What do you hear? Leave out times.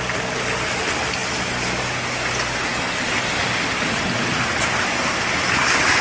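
Passenger catamaran ferry's engines running with a steady low hum as it pulls away, over the churning hiss of its wake and wind on the microphone.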